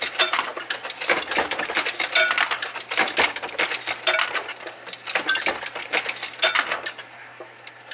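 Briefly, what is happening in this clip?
Dillon 650 progressive reloading press being cycled by hand.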